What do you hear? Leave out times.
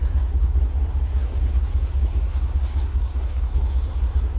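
Steady low rumble of an idling truck engine, running evenly.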